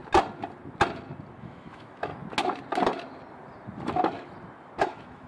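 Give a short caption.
Hands and forearms striking the wooden arms and trunk of a Wing Chun wooden dummy.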